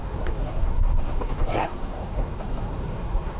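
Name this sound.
bird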